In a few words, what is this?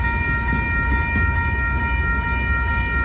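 passenger train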